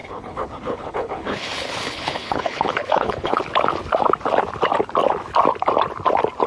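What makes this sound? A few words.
dog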